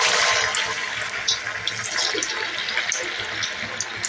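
Semolina-potato balls deep-frying in hot oil in a steel pan: a dense sizzle that is loudest as the balls first go in, with sharp pops scattered through it.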